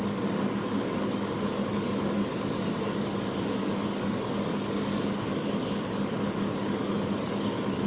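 Fire engine's pump engine running at a steady high speed, a constant drone with an unchanging hum, under the hiss of a hose stream spraying water onto burning brush.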